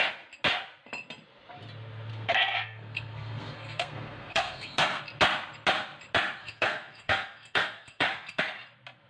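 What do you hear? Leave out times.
Hand hammer striking a sheet-metal plate on a wooden board, folding over its edges.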